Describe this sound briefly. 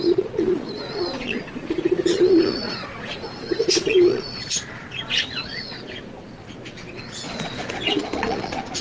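Domestic pigeons cooing, low warbling calls over and over, with many short high-pitched chirps.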